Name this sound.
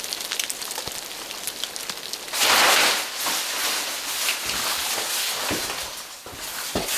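hammer and chisel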